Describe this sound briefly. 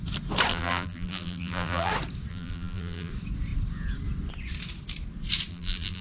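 A nylon tent pack and its strap being handled: two short rasping pulls.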